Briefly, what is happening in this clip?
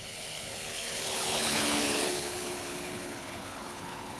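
ASP 5cc four-stroke engine of a radio-controlled Pietenpol Air Camper model plane on a low flyby.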